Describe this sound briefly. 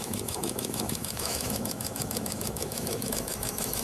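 Super 8 film projector running, with a fast, even mechanical clatter over a low hum.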